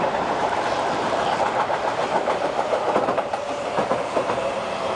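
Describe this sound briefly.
Tokyo Metro 05 series electric train passing on elevated track, wheels clattering over rail joints. Its motor whine falls steadily in pitch as the train slows.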